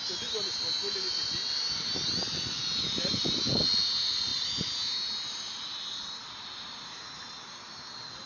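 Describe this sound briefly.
Small toy quadcopter's electric motors and propellers whining at a high pitch that wavers up and down as it flies.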